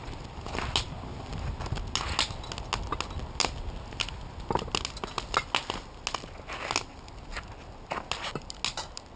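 Irregular crunches and sharp clicks, many a second at times: footsteps in snow and metal tools knocking against a cast-iron Dutch oven and its charcoal briquettes as the coals are tended.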